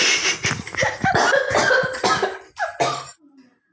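A woman coughing in a rapid, irregular run of loud coughs, stopping a little over three seconds in.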